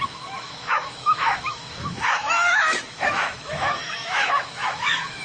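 Dogs barking and yipping excitedly, short repeated barks about twice a second, typical of dogs worked up at flyball racing.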